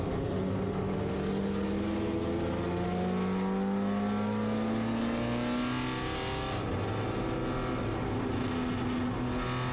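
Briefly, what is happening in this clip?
Race car engine heard from inside the cockpit at full racing pace, its pitch climbing through each gear and dropping at upshifts a few times, with one long pull where the revs rise gradually.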